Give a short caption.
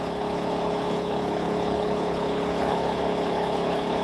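Wen 56203i 2000-watt inverter generator running steadily under a load of about 1400 watts.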